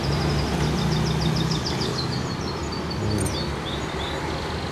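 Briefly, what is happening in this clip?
A motor vehicle's engine running close by, a steady low rumble.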